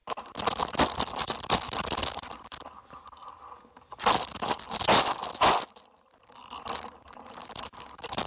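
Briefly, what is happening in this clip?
Uneven scraping and crackling noise of travel down a rocky dirt trail, with sharp knocks now and then and a few quieter stretches.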